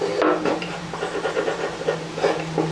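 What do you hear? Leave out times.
Square pine beams being handled on a wooden workbench: repeated irregular knocks and scrapes of wood on wood as they are set down and slid about.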